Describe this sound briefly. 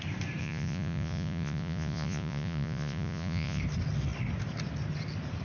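Domestic pigeons pecking feed pellets from a plastic mug: irregular light clicks and taps of beaks on the grain and the cup. A low steady rumble runs underneath.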